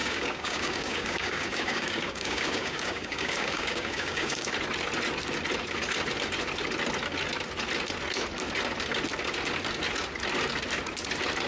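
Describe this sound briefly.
Plastic mahjong tiles clicking and clacking on an automatic mahjong table's felt as players draw and discard in turn: a steady run of light clicks with a few louder knocks.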